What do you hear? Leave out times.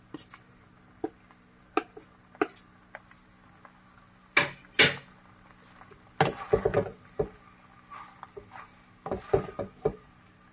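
Wooden spatula stirring and tossing penne in a dark nonstick pan: irregular knocks and scrapes against the pan, some in quick clusters, over a faint steady hum.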